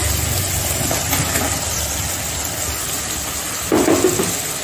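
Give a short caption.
Okra pieces being stirred into a simmering spiced masala gravy in a stainless steel kadai with a steel ladle: a steady low sizzle.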